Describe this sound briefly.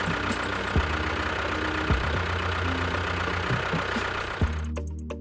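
Tractor engine running steadily with a knocking idle.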